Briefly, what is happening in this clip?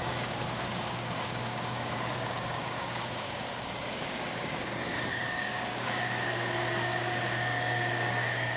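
Case IH combine harvester running under load while cutting soybeans: a steady machine drone.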